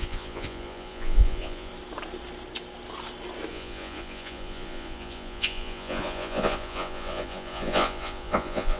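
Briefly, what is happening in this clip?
Crunching and chewing of powdery freezer frost, with a metal spoon scraping and clicking as frost is dug from the freezer walls.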